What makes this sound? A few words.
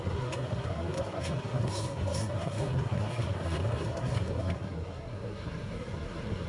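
blender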